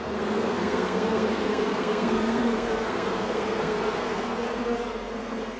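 Steady buzzing of a mass of honey bees from a feral colony nesting in an old dishwasher, stirred up as their comb is cut out.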